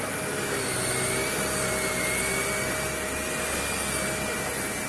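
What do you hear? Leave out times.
Dyson upright vacuum cleaner running on thick carpet, its motor whine wavering in pitch as the head is worked back and forth.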